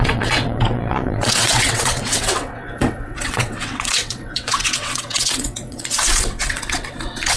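Magic: The Gathering trading cards being handled and flipped through: a run of irregular light clicks and card slides, with a couple of brief rustles.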